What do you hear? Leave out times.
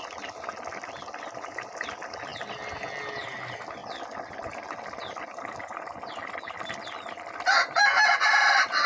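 Vegetable and fish curry boiling and bubbling in an aluminium kadai over a wood fire.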